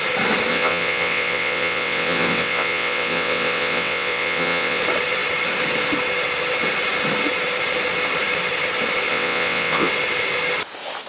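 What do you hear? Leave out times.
Small metalworking lathe running with its tool cutting a small metal pin.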